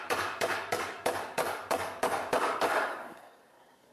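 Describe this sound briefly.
Hammer driving a nail into the face of a pine board.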